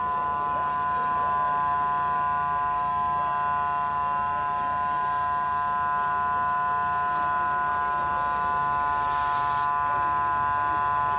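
A steady mechanical whine made of several fixed high tones over a low rumble, with a short burst of hiss about nine seconds in.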